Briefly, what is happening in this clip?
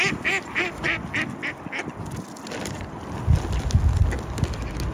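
A flock of mallards calling on pond ice.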